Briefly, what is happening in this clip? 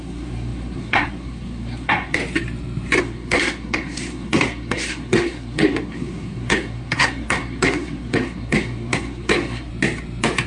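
Metal spoon clinking against a glass baking dish as cooked spaghetti is spread and pressed into it.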